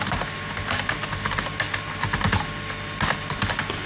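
Typing on a computer keyboard: irregular keystrokes, with a quick run of several strokes near the end, as a shell command is entered.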